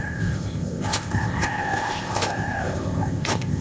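A rooster crowing, one held call from about a second in to about two and a half seconds. Several sharp taps and knocks come from fish being handled on the boat's deck.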